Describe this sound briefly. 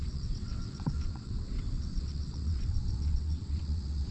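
Tokara goats chewing their cud.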